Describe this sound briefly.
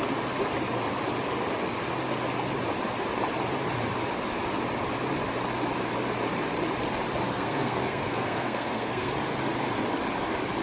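Shallow rocky stream flowing, a steady even hiss of running water.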